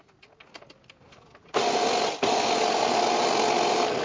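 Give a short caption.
Light clicks and rattles of a sheet-metal dust hood and fittings being handled on an old belt sander during a belt change.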